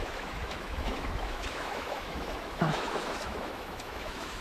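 Wind noise on the microphone over small waves washing onto a lake beach.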